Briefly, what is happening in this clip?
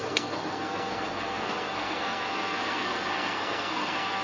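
Metal lathe running while a high-speed steel tool takes a light cut on a steel shaft supported by a travelling steady rest. Steady machine hum.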